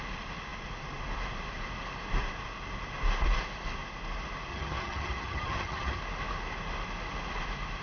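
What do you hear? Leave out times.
The Rhine Falls and the churning white water of its basin rushing, heard from close by, with wind buffeting the microphone.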